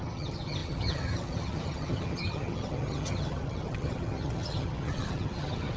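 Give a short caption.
A flock of birds calling.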